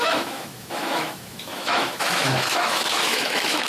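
A clear plastic bag of spare quadcopter parts crinkling as it is picked up and handled, starting about two seconds in after some quieter handling noise.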